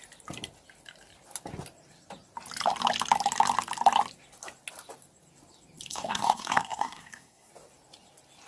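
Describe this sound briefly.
Water from hand-pressed grated onion dripping and trickling through a metal sieve into a bowl.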